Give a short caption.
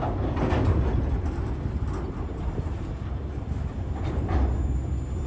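Freight train of bogie hopper wagons rolling past at speed: a steady low rumble of steel wheels on rail, broken by several sharp clanks.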